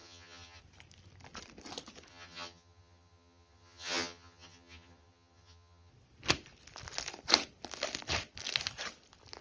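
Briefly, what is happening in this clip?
Hands squishing and stretching glossy slime: sticky pops, clicks and crackles in irregular bursts, with a few short quieter gaps.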